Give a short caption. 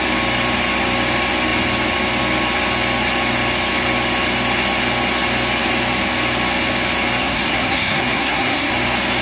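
Ninja Professional 1000-watt countertop blender running at full power, grinding roasted peanuts into smooth peanut butter. The motor and blades make a steady, loud whir.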